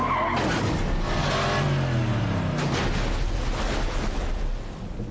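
Car skidding and swerving off the road: tyre and engine noise with a falling whine over a deep rumble, dying down about four and a half seconds in.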